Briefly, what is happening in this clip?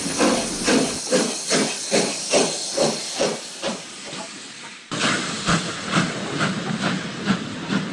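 Steam locomotive chuffing with hissing steam, from a sound-equipped HO model steam locomotive.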